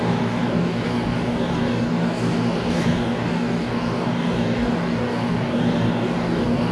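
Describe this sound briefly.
Bridgeport vertical milling machine running with a steady electric hum, with a few scattered clicks.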